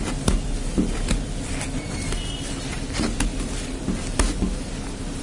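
Hands handling a silk bandhani saree with thread-tied knots: faint rustling of the cloth with scattered soft clicks, over a low steady hum.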